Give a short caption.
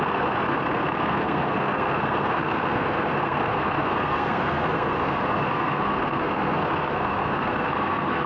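Stopped traffic idling steadily at a red light, loudest the diesel engine of a double-decker bus alongside.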